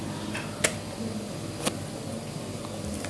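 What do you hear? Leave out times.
Silicone spatula stirring whipped fresh cream in a stainless steel bowl: faint scraping with a few light clicks of the spatula against the bowl.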